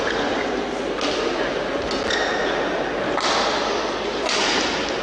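Badminton rally: racket strings striking the shuttlecock about once a second, with a shoe squeaking on the court after the second hit. A steady murmur of voices fills the large hall.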